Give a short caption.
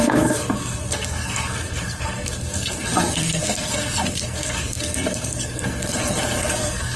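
Kitchen tap running into a stainless steel sink while plastic citrus juicer parts are rinsed under the stream and scrubbed with a bristle brush.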